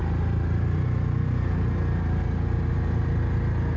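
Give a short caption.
Utility side-by-side's engine heard from the driver's seat.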